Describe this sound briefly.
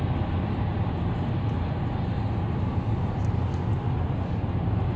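Road and tyre noise heard inside a car's cabin at highway speed, a steady low rumble.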